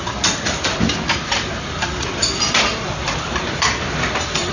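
Kitchen clatter of metal utensils, pots and bowls: repeated sharp clinks and knocks, several louder than the rest, over a steady low hum.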